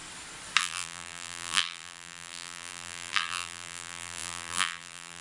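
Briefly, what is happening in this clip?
Kitchen knife slicing raw potato into wedges and striking a wooden cutting board.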